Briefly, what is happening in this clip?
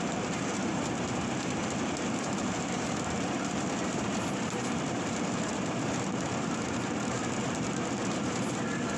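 Steady road noise inside a car's cabin while cruising: tyres hissing on wet pavement over a constant low engine and drivetrain drone.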